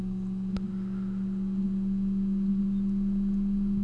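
A steady low electrical hum with a fainter higher tone above it, and one short click about three-quarters of a second in.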